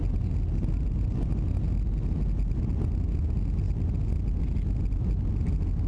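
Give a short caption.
Steady, loud rumble of engine and airflow noise heard inside an airliner's cabin as it descends on approach to land.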